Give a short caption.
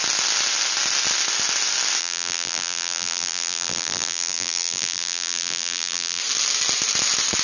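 Spark-gap Tesla coil fed from a 12-volt supply, running with a steady, dense crackle as its arc discharges.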